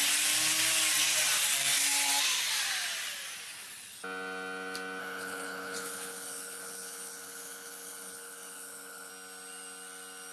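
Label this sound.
power tool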